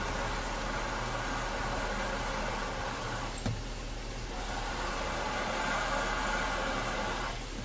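Car engine idling with a high-pitched whir from a worn clutch release (throw-out) bearing while the clutch pedal is held down, the noise the mechanics confirm as a failing release bearing. The whir fades about two and a half seconds in as the pedal is let up, with a click, comes back about a second later when the pedal is pressed again, and stops shortly before the end.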